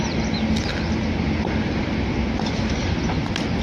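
Open-air background hum with a few short, sharp knocks. The last, near the end, is a wooden cricket bat striking a tennis ball, a shot that goes for four runs.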